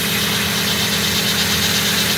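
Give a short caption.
Airbrush spraying paint: a steady hiss of air and paint over a steady low hum.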